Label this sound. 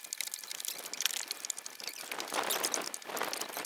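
wind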